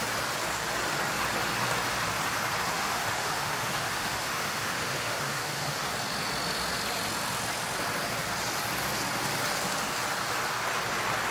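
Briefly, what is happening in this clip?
Model trains running on a model railway layout: a steady whirr of small electric motors and wheels rolling on the rails.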